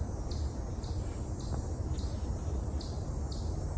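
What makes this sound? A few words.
chirping animal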